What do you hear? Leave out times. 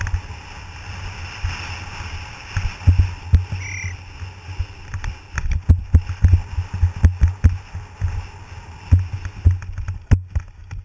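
Downhill mountain bike running fast over a rough dirt track, heard through an action camera: a steady rush of wind with constant thumps and rattles as the bike hits bumps.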